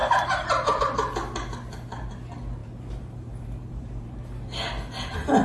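Laughter: a burst of quick ha-ha pulses lasting about two seconds and sliding down in pitch, then a lull with a low steady hum, and a voice again near the end.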